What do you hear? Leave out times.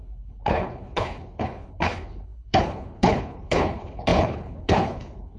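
Hammer blows on corrugated iron roofing sheets during roof stripping.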